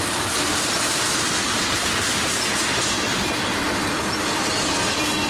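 Freight train of steel tank cars rolling steadily past, the wheels on the rails making a continuous loud rolling noise with a thin steady squeal running through it.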